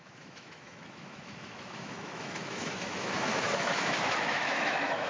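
Bulleid Battle of Britain class Pacific steam locomotive 34067 passing at speed with its train. Its exhaust and wheel-on-rail noise swell as it approaches, are loudest as the engine goes by about three seconds in, then give way to the coaches clattering past.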